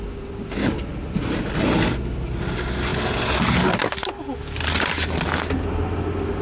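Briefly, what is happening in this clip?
Inside a car: a thump.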